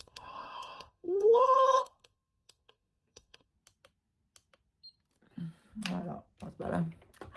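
A person's wordless vocal exclamation, a loud 'ooh' rising in pitch about one and a half seconds in, after a short breathy sound. Then a quiet stretch with faint small clicks, and low mumbling voice sounds near the end.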